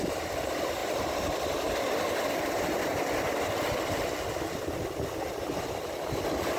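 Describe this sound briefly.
Sea waves breaking and washing onto the shore.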